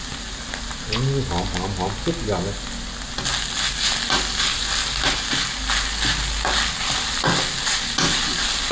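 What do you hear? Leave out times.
Metal spatula scraping and tossing a minced mixture in a wok over a steady frying sizzle.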